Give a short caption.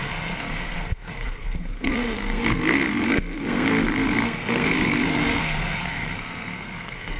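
Motocross bike engine ridden hard on a dirt track, revving up and backing off over and over as the rider works the throttle.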